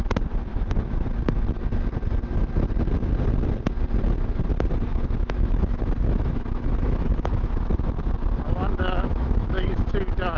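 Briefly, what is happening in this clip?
Heavy wind noise on the microphone over a motorcycle's engine running at a steady hum at motorway cruising speed.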